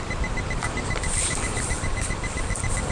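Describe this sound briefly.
Steady hiss and low hum of a webcam microphone, with a few faint clicks and brief rustles of comic books being handled.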